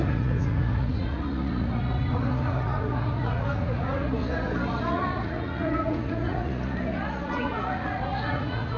Walking through the site in protest, People and students occupied the Legislature
Binaural recordings